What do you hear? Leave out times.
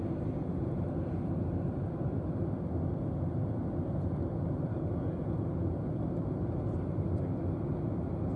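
Steady cabin noise of a WestJet Boeing 737 airliner in cruise flight: the even, deep roar of the engines and airflow over the fuselage.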